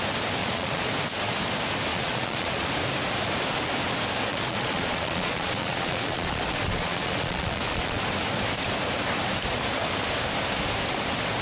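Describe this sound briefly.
Rushing water of a rocky forest stream, a steady even hiss.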